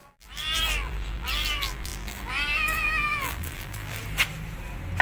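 A hungry stray kitten meowing three times, each call rising then falling in pitch, the third the longest. Two sharp taps follow near the end.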